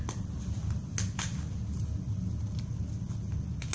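Plastic blind-basket packaging being handled and opened: a handful of sharp, irregular clicks and snaps over a steady low hum.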